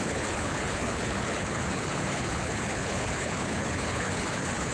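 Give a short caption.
Ocean surf breaking along a sandy beach: a steady, even rush of waves with no single breaker standing out.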